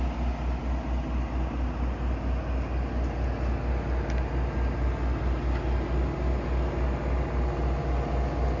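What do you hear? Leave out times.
Wacker G70 trailer-mounted diesel generator running at a steady speed.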